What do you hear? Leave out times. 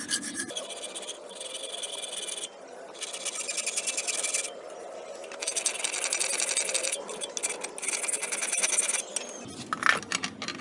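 Rasping hand strokes of filing or sanding on a steel screwdriver shaft clamped in a vise, coming in runs with short pauses between them.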